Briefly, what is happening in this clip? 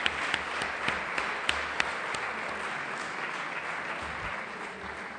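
Audience applauding.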